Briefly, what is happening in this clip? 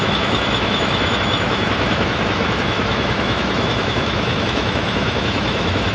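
A level-crossing warning signal ringing continuously in a fast, even pulse, over a steady rumble of road vehicles idling at the closed crossing.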